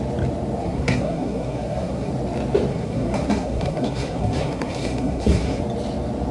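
Eating noodles with plastic training chopsticks from a bowl: four or five short, sharp clicks of the chopsticks against the bowl and each other, over a steady low hum.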